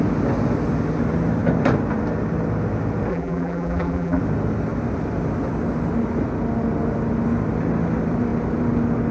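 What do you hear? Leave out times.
Diesel engine of an old Sumitomo crawler excavator running under load as the machine digs, swings and dumps soil, with the hydraulics working.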